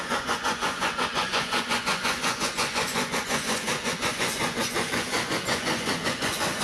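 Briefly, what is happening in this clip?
Austerity 0-6-0 saddle tank steam locomotive working a train past at close range: a rapid, even beat of exhaust chuffs with hiss.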